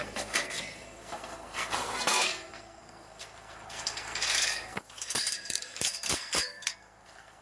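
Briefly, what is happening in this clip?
A chain rattling against a steel pipe gate.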